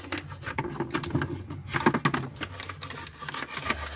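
Light clicks, taps and rubbing of small plastic dolls and toy dollhouse furniture being moved by hand, over a steady low hum.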